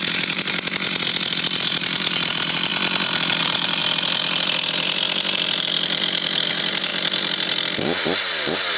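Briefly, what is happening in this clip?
Stihl 036 two-stroke chainsaw engine running steadily.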